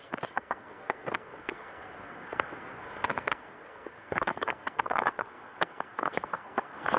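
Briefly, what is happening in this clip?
Riding noise from a Catrike 700 recumbent trike rolling along a paved trail.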